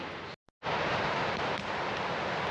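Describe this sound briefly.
Steady rushing of a rocky river.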